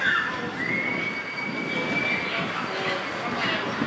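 A long, steady high-pitched squealing tone, starting about a second in and holding for nearly two seconds, over the general noise of the football ground.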